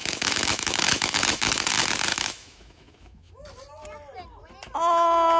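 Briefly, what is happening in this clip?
Ground fountain fireworks spraying sparks with a dense, loud crackle.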